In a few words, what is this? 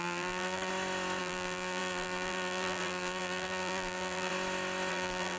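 brush cutter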